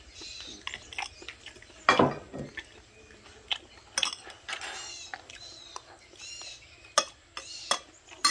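Metal spoon clinking and scraping against a glass plate while scooping rice, a string of short sharp clicks. About two seconds in there is one louder sound that falls in pitch, and faint high chirps come and go.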